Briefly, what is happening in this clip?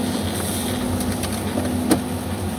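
Kyocera Ecosys laser printer running a double-sided print job.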